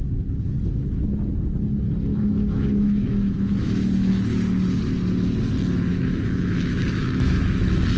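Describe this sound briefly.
Offshore powerboat V8 engines running.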